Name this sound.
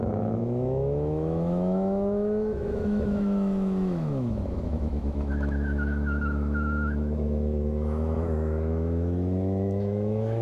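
motorcycle engine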